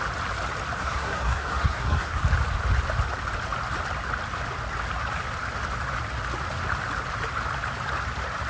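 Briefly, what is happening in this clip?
Steady hiss of circulating swimming-pool water.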